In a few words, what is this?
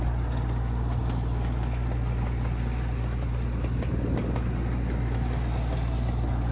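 miniature train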